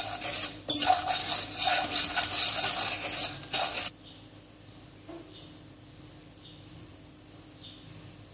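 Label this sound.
spatula stirring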